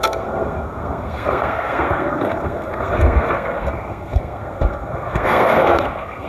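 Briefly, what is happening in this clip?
Small waves lapping and washing against the shore.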